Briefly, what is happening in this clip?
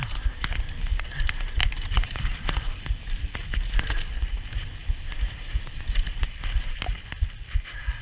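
Mountain bike ridden fast over a dirt trail: steady tyre rumble with many sharp knocks and rattles as the bike bounces over roots and bumps.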